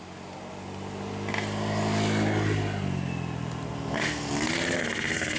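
Passing motor vehicle engines. One hums past, its pitch rising and then falling. About three and a half seconds in, a louder engine revs close by with a fast, even pulsing.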